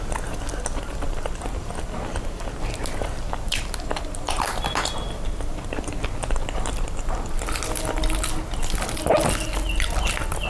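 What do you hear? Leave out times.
A person chewing and smacking their lips close to a clip-on microphone, eating rice and fried fish by hand, with fingers squishing and mixing rice on a plate. The sound is a string of irregular wet clicks and smacks.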